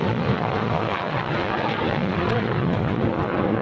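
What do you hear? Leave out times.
Loud, steady jet noise from Blue Angels F/A-18 Hornets flying past.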